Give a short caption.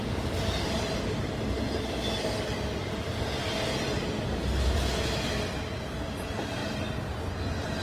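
CN freight train passing close by.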